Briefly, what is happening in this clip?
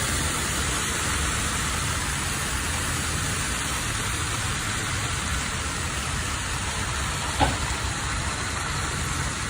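Steady hiss of rain falling.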